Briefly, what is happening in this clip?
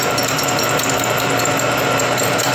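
Vertical milling machine running, its spindle and motor making a steady hum with a faint whine.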